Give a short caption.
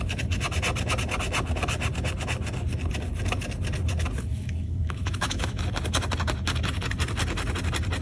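The edge of a metal bottle opener scratching the coating off a scratch-off lottery ticket in quick, continuous rubbing strokes.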